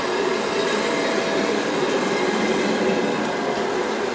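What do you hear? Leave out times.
Passenger coaches rolling past at speed, their wheels on the rails making a steady loud rumble and rush.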